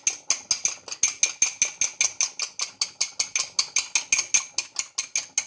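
Egg yolk being beaten by hand in a small glass, the utensil clicking against the glass in a quick, even rhythm of about five strokes a second. There is a short pause near the start.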